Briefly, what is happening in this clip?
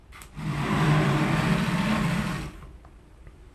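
A wet whetstone rubbing and scraping as it is settled into its wooden holder.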